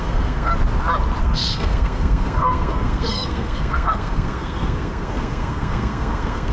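Waterfowl giving short, scattered honking calls, about five in all, with two brief high bird chirps about one and a half and three seconds in, over a steady low rumble.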